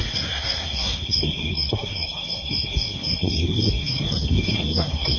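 Crickets chirping: one steady high trill with another chirping in a quick regular pulse, about five times a second. Under them, low rustling and a few knocks of movement close to the microphone.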